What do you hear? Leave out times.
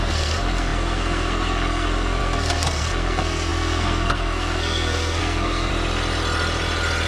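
A machine engine running steadily.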